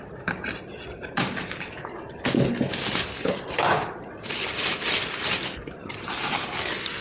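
Plastic shipping bag and paper label being ripped and crinkled off a small plastic tub: a few sharp rips, then a stretch of steady crinkling.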